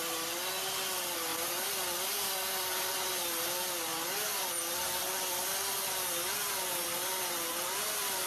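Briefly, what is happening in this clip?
A chainsaw running as it cuts into a tree limb, its engine note wavering up and down steadily as the chain works through the wood.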